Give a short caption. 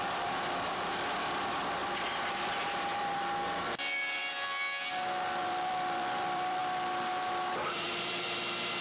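Shop machinery running steadily: a thickness planer and its dust collector, a constant motor hum with several sustained tones that shifts in character a few times.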